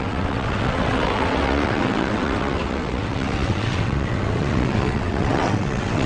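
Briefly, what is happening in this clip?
Jet airliner engines running on and over a runway during landings. A Boeing 737-800 rolls out on the runway.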